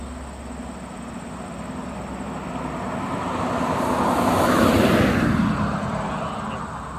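A car passing by on the road, its noise growing steadily louder to a peak about four and a half seconds in, then fading away.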